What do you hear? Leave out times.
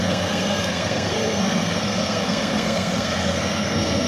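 Twin turboprop engines of a de Havilland Canada Twin Otter running as it taxis on the runway, with a steady propeller drone and a high turbine whine that drifts in pitch.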